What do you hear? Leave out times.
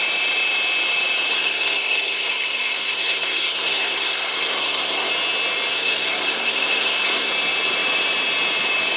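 Antonov An-225 Mriya's six turbofan engines running as the aircraft taxis past at close range.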